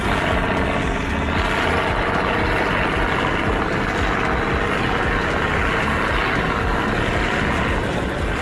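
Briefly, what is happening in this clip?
John Deere 3650 tractor's six-cylinder diesel engine running steadily as the tractor drives along, its loudness swelling and easing slightly.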